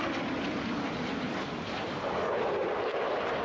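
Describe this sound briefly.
Jet engine noise from a Thunderbirds F-16 fighter, a steady loud rushing rumble as it flies past and climbs.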